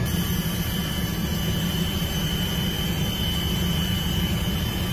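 Helicopter cabin noise heard from inside the cockpit: a steady, loud drone of engine and rotor, with a thin high whine that comes in just after the start and holds steady.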